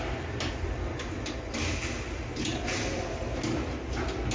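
Screwdriver turning the mounting screws of a plastic wall outlet plate, giving irregular light clicks and scrapes as the plate is levelled and tightened.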